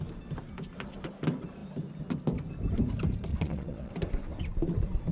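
Irregular sharp slaps and knocks from a freshly landed fish flapping against the boat, over a low rumble of wind on the microphone.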